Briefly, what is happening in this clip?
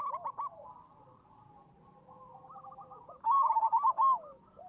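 Zebra dove (perkutut) singing.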